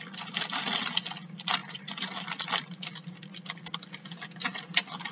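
Rapid, irregular crinkling and rustling of plastic packaging as a CD album is handled and taken out, over a steady low electrical hum.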